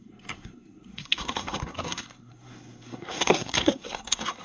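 Irregular crackling and clicking of fishing tackle and clothing being handled in a wooden canoe, in two spells: one starting about a second in, the other past the three-second mark.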